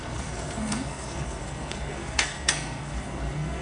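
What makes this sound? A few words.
deep frying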